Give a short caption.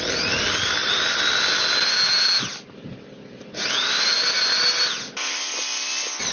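A small electric power tool run in three short bursts, each starting with a rising whine as its motor spins up, over a steady low hum.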